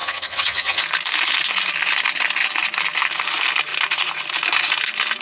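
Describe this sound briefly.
Leather pouch being turned right side out and worked between the hands: a continuous crinkling, rubbing rustle of leather and suede. After a break come a few separate sharp knocks and rustles as the leather is flattened on the bench.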